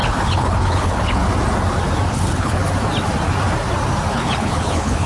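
Small songbirds giving a scattering of short, high chirps, heard several times over a steady low rumble.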